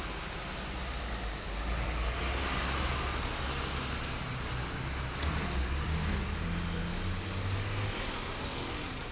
Saundatti, Saundatti road, crossroad
India, Karnataka, road traffic, bus, rickshaw, binaural
22 January 2011, ~20:00